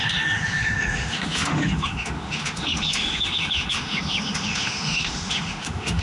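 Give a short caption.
Young grow-out chickens cheeping and clucking in many short, high calls, with a few sharp knocks.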